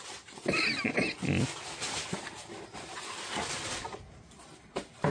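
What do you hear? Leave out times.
Cardboard box being opened and handled: the flaps rustle.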